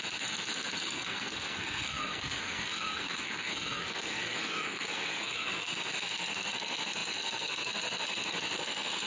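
Battery-operated crawling Spider-Man toy running: its small motor and gears make a fast, steady rattle as it crawls. The rattle gets louder about two-thirds of the way in.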